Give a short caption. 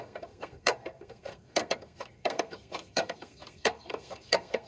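Wrench working a thin brass air-line fitting on a semi truck's suspension air bag, snugging it down.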